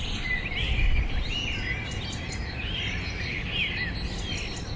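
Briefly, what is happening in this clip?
Many birds chirping and calling in quick, overlapping phrases.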